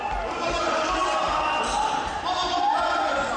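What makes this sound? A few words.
ball bounce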